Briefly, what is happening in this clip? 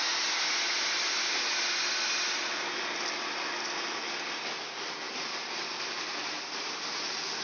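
Plastic thermoforming machine running.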